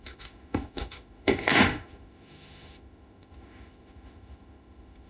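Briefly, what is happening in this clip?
Scissors clicking.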